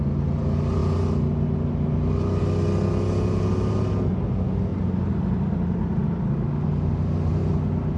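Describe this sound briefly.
Jeep engine heard from inside the cab while driving. Its note climbs slowly as it accelerates and drops back at gear changes a couple of times, over road and wind noise. The engine is running well on its freshly replaced radiator.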